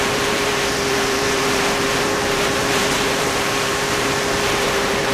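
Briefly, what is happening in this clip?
Ares Gamma Pro RC floatplane's electric motor and propeller humming at a steady pitch, heard from the onboard camera with wind rushing over the microphone.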